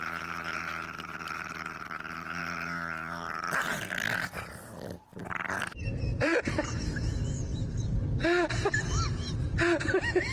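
Dogs growling as two pugs tussle over a chew toy; a little past halfway the sound changes to several short, sharp yelps that rise and fall in pitch as two Shiba Inus squabble.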